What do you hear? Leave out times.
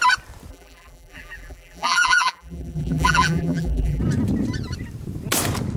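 A flock of wild geese honking as it flies overhead, the calls coming in short clusters several times.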